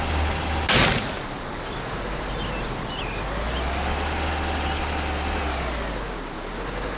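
A single sharp knock or thump a little over half a second in, over a steady low rumble.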